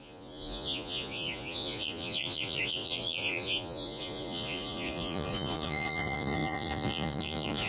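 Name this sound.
birds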